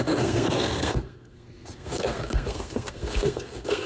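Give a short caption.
A multitool blade slitting and scraping along the packing tape of a cardboard box, with tearing and the flaps being pulled open.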